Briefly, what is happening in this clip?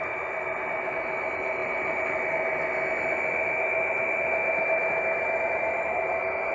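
Model train running along the track, heard from a camera riding on it.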